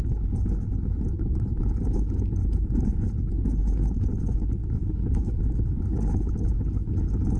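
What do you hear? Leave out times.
Steady low rumble of wind buffeting the microphone and tyres rolling over the trail, picked up by a camera riding on a moving bicycle.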